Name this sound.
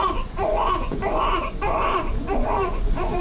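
baby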